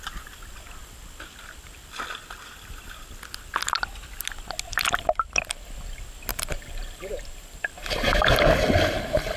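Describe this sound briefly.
Pool water sloshing and splashing, heard muffled through a waterproof camera housing at the surface.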